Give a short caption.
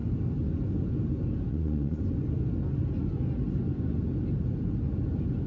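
Steady low rumble of a Boeing 737-700's CFM56 engines, heard inside the passenger cabin, holding an even level with no change in pitch.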